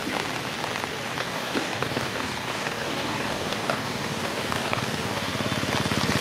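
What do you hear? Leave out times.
Steady rain pattering, with scattered small drop ticks.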